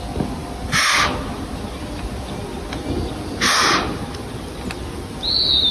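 Deer blowing: three sharp, breathy snorts forced through the nose, about one every two and a half to three seconds. This is the alarm snort of a deer confronting an intruder.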